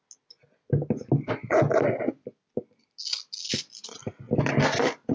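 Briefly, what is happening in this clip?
Hook and loop fastener strap being fed and pulled through the slots of a perforated battery holder plate.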